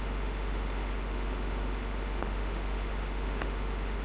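Steady low hum and faint hiss with two faint clicks, about two and a half and three and a half seconds in. It is the noise floor of an archival film track, with no sound of the work being shown.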